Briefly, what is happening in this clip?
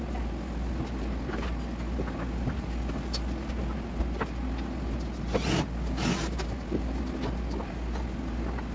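Steady low hum under scattered light knocks and taps of hand work on wooden cabinet doors, with a few brief hissing swishes.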